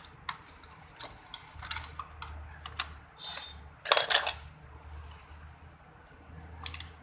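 Clicks and clinks of a steel wrench and loose metal parts on a tractor diesel engine as it is worked on by hand to unbolt the starter motor, with one louder metallic clatter about four seconds in.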